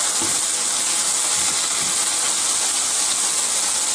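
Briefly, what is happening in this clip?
Pork tenderloin pieces frying in hot olive oil in a frying pan, a steady sizzle.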